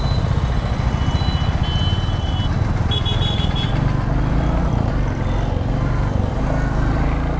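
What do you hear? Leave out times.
Royal Enfield Classic 350's single-cylinder engine running steadily as the motorcycle rides through town traffic, picked up by a camera on the rider's helmet.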